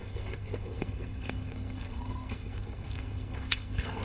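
Mouth sounds of a man eating beef larb by hand: chewing with scattered wet clicks and smacks, two stronger ones near the end, over a steady low hum.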